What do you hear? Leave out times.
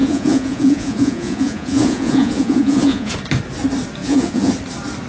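Hand tools scraping and rubbing over a textured cold wax and oil painting on a wooden panel.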